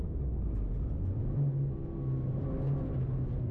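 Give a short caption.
Renault 5 rally car's engine at stage pace, heard from inside the cabin: it revs up repeatedly with a drop in pitch at each gear change.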